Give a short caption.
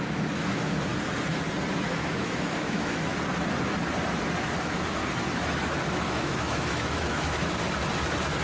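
Water from a marble-clad fountain waterfall pouring down its tiered walls and splashing into the pool below.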